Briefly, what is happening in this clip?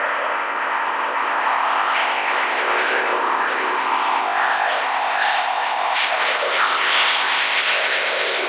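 Jet airliner engine noise at close range as a plane passes low overhead.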